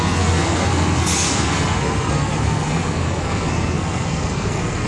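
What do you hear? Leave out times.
Steady road-traffic noise with a rubber-tyred electric monorail train passing on its elevated beam.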